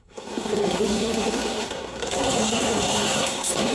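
Cordless drill running a 1¾-inch hole saw into the sheet-metal firewall. The motor starts about a third of a second in, its pitch steps down about halfway through, and it stops just before the end.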